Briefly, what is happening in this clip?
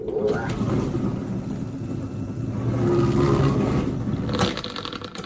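Flail uncapper running, its spinning flails stripping the wax caps off a frame of capped honey.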